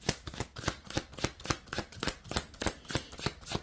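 A deck of tarot cards being shuffled by hand, a quick, even run of card clicks about five a second.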